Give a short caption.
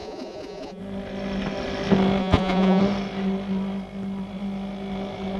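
Concrete-pouring machinery running steadily as wet concrete is placed over rebar.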